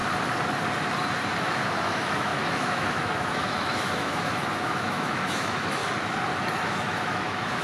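Steady hum of a railway station platform under a roof, with trains standing at the platforms and a faint high tone running through it.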